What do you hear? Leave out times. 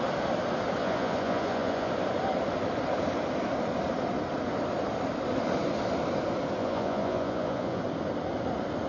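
Steady rush of surf breaking along the shore and over rocks.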